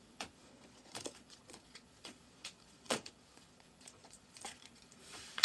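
Light clicks and taps of clear plastic trading-card holders being handled, about half a dozen scattered over the few seconds, with a short rustle and the loudest click near the end.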